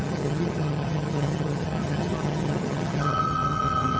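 Steady background rush, then about three seconds in a contest horn starts with one steady, held tone, signalling the end of the heat.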